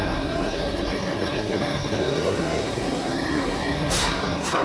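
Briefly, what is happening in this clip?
Grecon Dimter OptiCut S 90 XL optimizing cross-cut saw line running with a steady machine hum.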